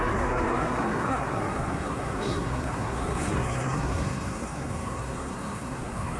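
Steady road traffic noise, a continuous rush that is loudest at the start and slowly eases off.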